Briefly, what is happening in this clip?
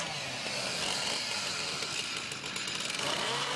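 Two-stroke chainsaw running at high revs.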